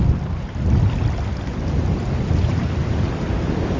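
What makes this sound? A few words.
waves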